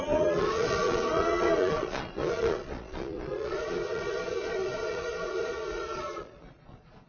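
Steam locomotive whistle sounding a multi-note chord in several blasts, each sliding up into pitch at its start. The last and longest blast cuts off about six seconds in, leaving a fading hiss of steam.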